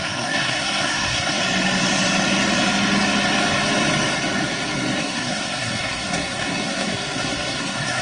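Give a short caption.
John Deere tractor's diesel engine pulling a reversible plough through the ground.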